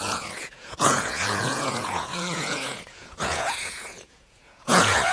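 A woman's voice making rough, growling, rushing noises that imitate the muffled, distorted sound of a voice note recorded through AirPods. The noises come in three bursts, with short pauses about three seconds in and again just past four seconds.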